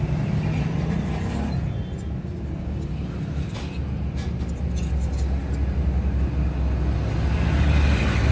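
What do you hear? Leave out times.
Motor vehicle engines running close by, with a horn tooting.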